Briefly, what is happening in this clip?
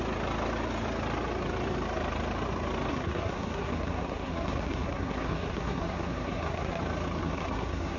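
Swaraj 855 FE tractor's three-cylinder diesel engine running under load as it pulls a disc plough through the soil.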